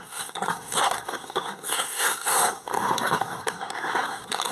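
Toy blister packaging being torn open by hand: the cardboard backing card ripping and the plastic blister crackling, in irregular bursts with a few sharp snaps.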